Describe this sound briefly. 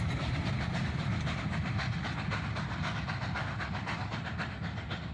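Steam-hauled passenger train of Polish Ol49 locomotive Ol49-69 going past: coach wheels click over the rail joints amid steam hiss.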